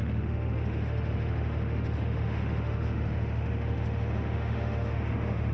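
Tata diesel truck engine idling with a steady low hum, heard from inside the cab.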